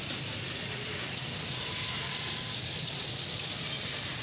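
Hot oil in a deep fryer sizzling steadily, over a steady low hum.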